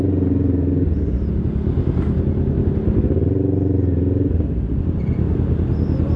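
Motorcycle engine running at low speed through slow street traffic, its low pulsing note growing stronger twice, near the start and again about three and a half seconds in.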